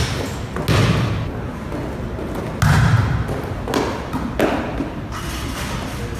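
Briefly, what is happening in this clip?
Volleyball being struck by hand in a setting drill.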